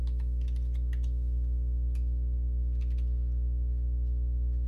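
Scattered light clicks of a computer keyboard and mouse during the first three seconds or so, over a steady low electrical hum from the recording setup.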